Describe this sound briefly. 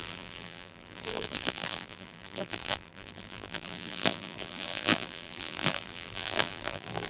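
Ripe rice stalks being cut by hand with a sickle.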